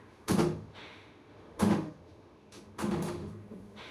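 Three dull knocks about a second and a quarter apart, each with a brief low ring, the last one doubled.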